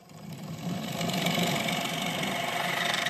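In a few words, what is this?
wood lathe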